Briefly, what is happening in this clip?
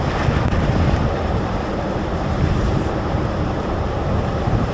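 Steady wind buffeting an action camera's microphone on a moving car, mixed with the hiss of tyres on a wet road.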